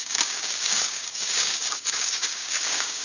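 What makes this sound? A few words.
bubble wrap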